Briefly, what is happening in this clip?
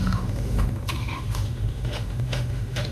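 Close-up mouth sounds of someone chewing a wet red clay paste.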